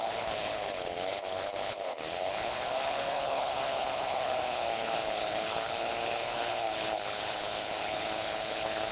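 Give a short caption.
Chainsaw cutting into a large log.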